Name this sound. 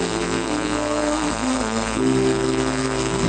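hum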